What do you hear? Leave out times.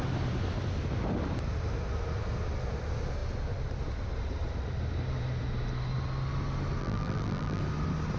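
Strong wind noise buffeting a GoPro microphone at road speed on a moving motorcycle, with the Yamaha MT-09 SP's three-cylinder engine running underneath.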